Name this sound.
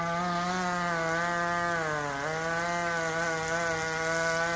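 chainsaw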